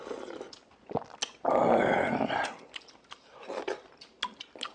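People eating at the table: biting and chewing, with scattered sharp clicks of cutlery on dishes. There is one louder, noisy burst lasting about a second, near the middle.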